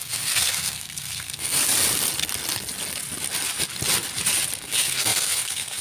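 Plastic bag rustling and crinkling in irregular bursts as it is pulled open and a hand shifts the wet fish inside.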